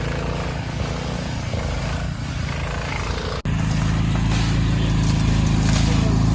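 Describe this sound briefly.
Small lawn tractor engines running. First an old Cub Cadet garden tractor's engine pulls it along a trail.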